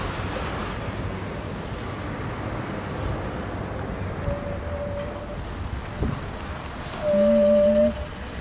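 Outdoor street ambience: a steady wash of traffic and wind noise, with faint high chirps in the middle and a loud pitched tone lasting about a second near the end.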